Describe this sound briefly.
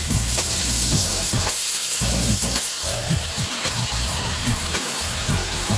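Thinly sliced beef sizzling in hot oil with garlic and ginger in a nonstick wok.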